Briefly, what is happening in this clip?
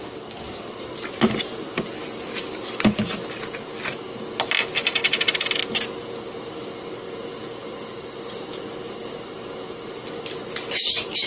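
Small objects handled on a table.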